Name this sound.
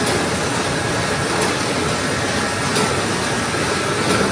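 factory machinery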